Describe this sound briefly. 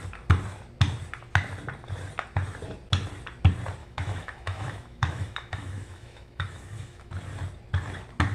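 Wooden rolling pin rolling out bread dough on a marble countertop.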